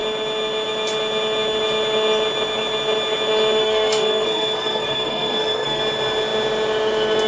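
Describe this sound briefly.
EMFields Acoustimeter RF meter's speaker turning the microwave signals of a nearby cell tower into sound.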